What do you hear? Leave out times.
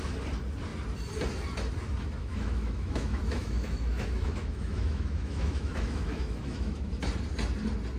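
Freight train rolling steadily past, with a deep rumble and a constant clatter of wheels over the rail joints.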